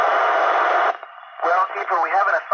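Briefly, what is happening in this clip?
Steady FM receiver hiss from a TYT TH-9800 VHF transceiver's speaker, squelch open on the 145.800 MHz space station downlink while the station is not transmitting.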